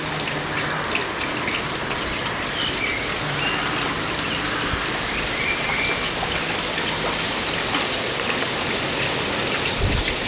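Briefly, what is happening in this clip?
Steady outdoor hiss of water or light rain.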